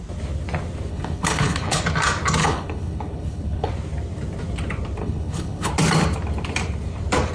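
Irregular clicks and knocks of things being handled: a quick cluster about one and a half seconds in, then a louder knock about five and a half seconds in and another near the end, over a low steady hum.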